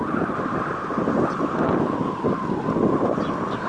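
Steady wind buffeting the microphone.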